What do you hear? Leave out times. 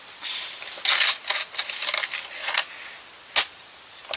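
A cardboard figure box and its packaging being handled off-camera: scattered clicks, taps and rustles.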